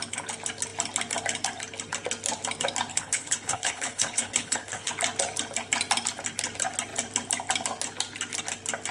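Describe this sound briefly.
Fork beating raw eggs in a glass bowl.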